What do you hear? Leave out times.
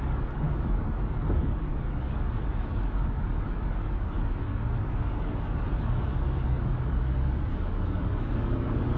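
Steady road and tyre noise with a low engine drone, heard inside the cabin of a car cruising at highway speed.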